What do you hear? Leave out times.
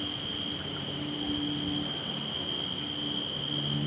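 Crickets trilling in a steady high night chorus, with a faint low hum that swells and fades beneath it.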